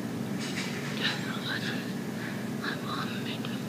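A woman whispering or mouthing softly: breathy, toneless voice sounds in short patches, over a steady low room hum.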